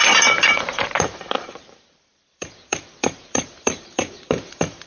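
Mason's hammer tapping calçada cobblestones down into a sand-cement bed: even, sharp taps about three a second from about two and a half seconds in. Before that, a second or so of stones clinking and scraping as they are set.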